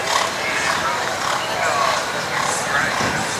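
Hoofbeats of a show-jumping horse cantering on sand arena footing, with indistinct voices in the background.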